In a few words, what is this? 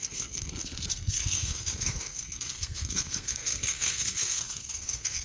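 dry leaves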